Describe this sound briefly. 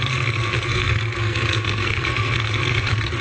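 Lightning sprint car engine heard onboard, running at steady, fairly low revs.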